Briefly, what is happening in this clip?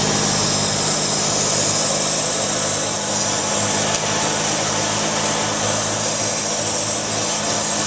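Hydrojetter's engine and high-pressure pump running steadily under load, with the hiss and rush of the water jet from a Warthog jetting nozzle blasting through a blockage in a 4-inch pipe.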